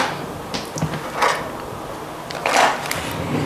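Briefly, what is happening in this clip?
Household items being handled and put away.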